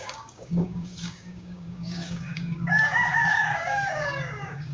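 A rooster crowing once, a pitched call of about two seconds that slides down at the end. Before it come short rustles of soil being scooped by hand into a plastic bottle.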